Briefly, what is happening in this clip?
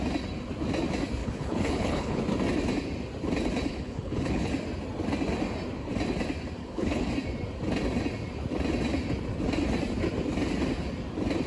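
Ethanol tank cars of a freight train rolling past close by: a steady low rumble of wheels on rail with an even, repeating clatter as the wheel sets pass.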